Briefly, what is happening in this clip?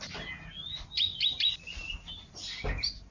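Domestic canaries singing: long songs made of rapid trills, each trill held on one pitch before jumping to another.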